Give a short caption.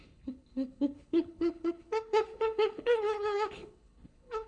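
Chimpanzee calling.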